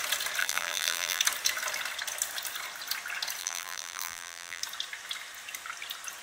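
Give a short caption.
Padding liquor draining from a laboratory padder's outlet valve into a plastic beaker: a thin trickling stream with small splashes and drips, growing slowly fainter.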